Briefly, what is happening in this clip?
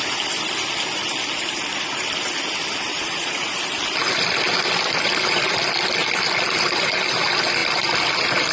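Water trickling and running steadily.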